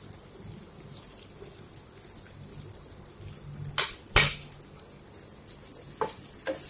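Sliced onions sizzling faintly in hot butter and oil in a frying pan, with two sharp knocks a little over three and a half seconds in and light stirring scrapes near the end.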